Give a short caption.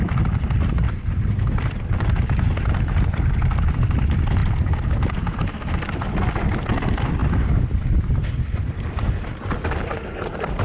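Mountain bike rattling and knocking steadily as its tyres roll fast over a rough stone-paved trail, with wind rumbling on the camera's microphone.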